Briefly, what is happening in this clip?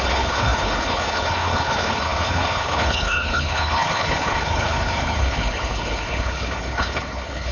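Electric pipe threading machine running steadily.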